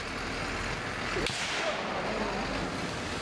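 A tree being felled going over: one sharp crack about a third of the way in as the wood gives way, then a rushing rustle of the falling crown, which swells at the end as the tree comes down.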